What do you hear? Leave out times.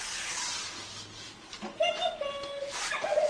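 Indistinct voice-like sounds and giggling, broken by a few sharp clicks.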